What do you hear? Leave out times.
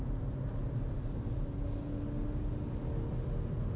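Audi car driven hard on a race track, heard from inside the cabin: a steady loud mix of engine and tyre-and-road rumble.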